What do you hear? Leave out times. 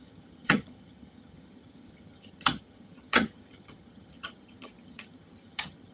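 Baseball trading cards being flipped through one at a time in a hand-held stack, giving irregular sharp snaps and clicks. About five of them are louder, with softer ticks in between.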